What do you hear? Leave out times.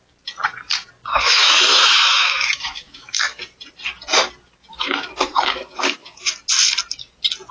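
Close chewing and crunching of crispy fried chicken, with many short, sharp crackles.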